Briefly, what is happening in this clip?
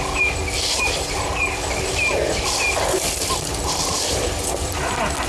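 Young African elephants scuffing and kicking dry dirt, with short sharp scrapes and knocks and the soft spray of dust being thrown.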